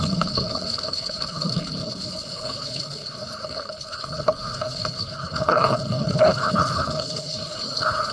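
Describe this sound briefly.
Scuba breathing heard underwater.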